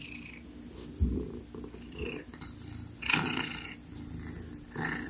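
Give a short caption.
Domestic cat purring faintly while its face and chin are scratched, with a few short rustles as the fingers rub through its fur.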